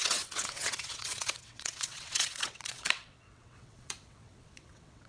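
A Built Bar protein bar wrapper being torn open and crinkled for about three and a half seconds, then it goes quiet apart from a faint click.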